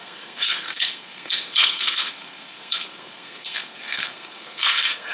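Metal kitchen tongs clicking and scraping lightly while fried zeppole are picked up and set down on a plate: about ten short, faint clicks at irregular intervals.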